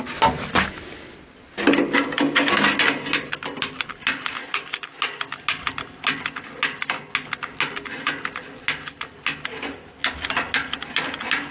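Long-reach butane utility lighter clicked over and over, about two clicks a second, without catching to light the gas grill's burner: the lighter is failing.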